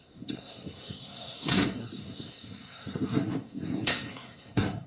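Brass bore brush on a rod being scrubbed back and forth through a black-powder revolver barrel under soapy sink water, with sloshing and splashing. Two louder strokes stand out, about two seconds and four seconds in; the scrubbing clears hard fouling and lead residue from the bore.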